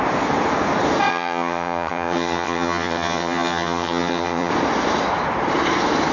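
Approaching EP20 electric locomotive and train with a steady rumble, sounding one short, high-pitched horn toot about one and a half seconds in.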